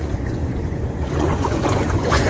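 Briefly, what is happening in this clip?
Wind buffeting the microphone in a steady low rumble.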